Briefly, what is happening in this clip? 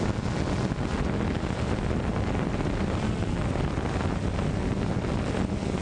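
Engine running steadily at a constant pitch, with wind buffeting the microphone.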